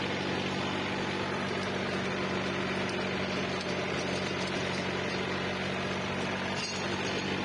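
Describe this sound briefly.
John Deere 3028 mini tractor's three-cylinder diesel engine running steadily under load at economy-PTO speed, driving a rotavator that churns the soil between sugarcane rows. The engine holds its revs without dropping.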